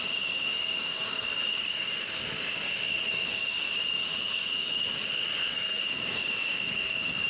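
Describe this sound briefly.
F-16 fighter jet engines running at ground idle: a steady high-pitched whine over a constant rush of exhaust noise.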